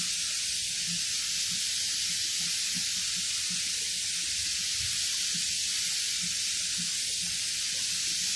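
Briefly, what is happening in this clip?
Compressed-air paint spray gun hissing steadily as paint is sprayed onto car body panels, with a low rumble underneath.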